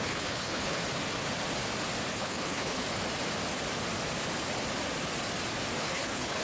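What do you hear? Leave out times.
Kettle River in high flood pouring over the Cascades falls and through a rocky gorge: a loud, steady rushing of whitewater.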